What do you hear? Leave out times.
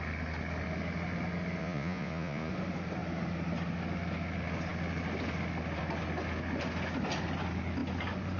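Crawler tractor's diesel engine running steadily as it moves along a dirt track hauling pine logs.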